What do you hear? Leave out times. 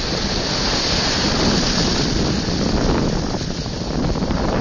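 Ocean surf breaking and washing through shallow water, with heavy wind buffeting the microphone.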